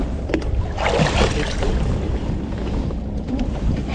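Low steady wind rumble on the microphone aboard a fishing kayak, with a sharp click about half a second in and two brief rustling, splashy swells of noise as a freshly landed fish is handled for measuring.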